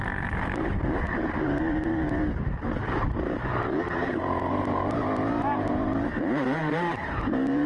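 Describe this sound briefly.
Motocross bike engine heard from a camera mounted on the bike itself, running hard around a dirt track. Its pitch climbs and drops again and again as the throttle is opened and closed through the corners and straights.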